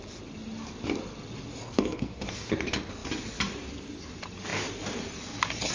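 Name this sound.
dog claws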